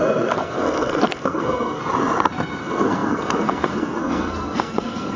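Skateboard wheels rolling on a concrete driveway, a steady rough rumble, with a few sharp clicks along the way.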